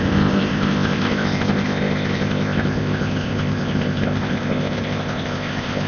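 Diesel engines of two tractors, a Sonalika and a Farmtrac, running flat out under heavy load as they pull against each other in a tug-of-war, holding a steady pitch.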